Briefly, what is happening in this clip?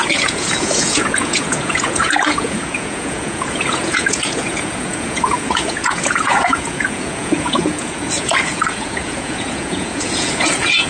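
Hands sloshing in a shallow muddy puddle, with scattered small splashes and drips.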